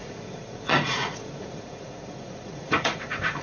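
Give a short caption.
Kitchen knife cutting through a rolled yufka pastry roll, the blade knocking on the tabletop.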